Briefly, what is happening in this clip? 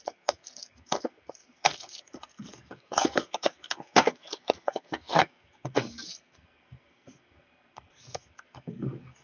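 A sealed trading-card box being opened by hand: shrink-wrap slit and torn off, the box and its contents handled, and cellophane wrapping crinkled.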